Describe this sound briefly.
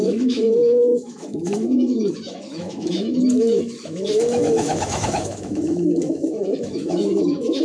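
Racing pigeon cooing: a steady run of repeated rising-and-falling coos.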